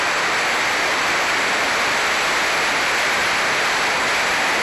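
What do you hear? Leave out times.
Steady, loud rush of wind and propeller noise picked up by the camera mounted on a Mini Talon RC plane in flight.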